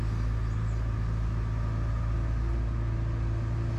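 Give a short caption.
Diesel engine of a Volvo 235EL excavator running steadily, heard from inside the cab, with a few brief knocks.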